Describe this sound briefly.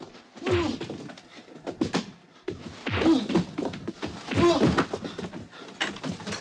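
A beating on a film soundtrack: repeated heavy blows and thuds with pained cries and groans, in about five loud bursts.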